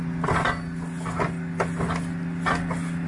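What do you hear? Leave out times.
Scattered knocks and scrapes of hands and tools digging out earth around a car's sill.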